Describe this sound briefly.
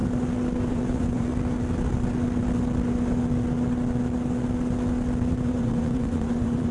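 Suzuki GSX-R1000R's inline-four engine running at a steady cruise under heavy wind noise.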